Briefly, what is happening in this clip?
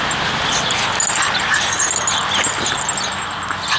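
Pekingese puppies playing: scattered short whimpers and yips among small clicks.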